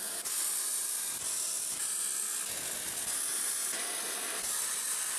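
Eastwood MIG 175 welder laying a continuous bead on 1/8-inch-wall steel square tube with C25 shielding gas: the arc gives a steady crackling hiss.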